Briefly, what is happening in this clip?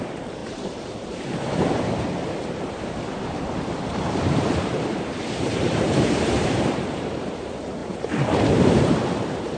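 Surf washing onto a beach.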